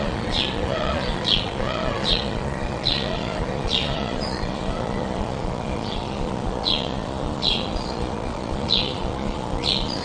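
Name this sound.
bird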